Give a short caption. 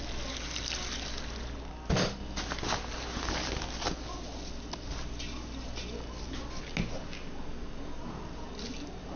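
Clear liquid poured from a plastic bottle onto a heap of julienned radish in a large steel bowl, trickling and splashing.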